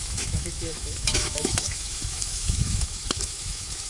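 Onions, green chillies and spring onions frying in groundnut oil in an aluminium pot while a perforated ladle stirs them. A few sharp taps are heard as eggs are cracked open with a knife over the pot, clustered about one and a half seconds in and again near the end.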